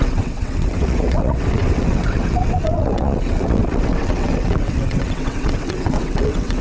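Wind rushing over the camera microphone while a mountain bike rolls fast down a dry dirt trail, its tyres rumbling on loose gravel and the bike clattering over braking bumps in the corners.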